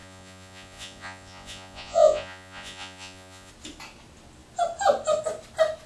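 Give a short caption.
Young Parson Russell terrier puppy whimpering and yipping.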